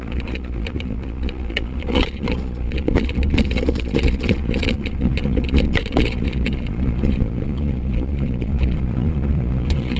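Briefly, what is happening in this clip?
A mountain bike rolling over a frozen, snow-dusted dirt track: a steady low rumble of tyres and wind on the microphone, with sharp clicks and knocks now and then as it rides over bumps.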